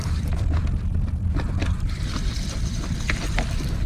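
Steady low rumble of wind buffeting the microphone, with scattered light clicks.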